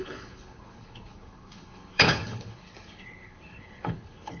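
A loud, sharp knock about two seconds in, with a short low ring after it, and a smaller knock near the end. Studio audience laughter fades out at the start.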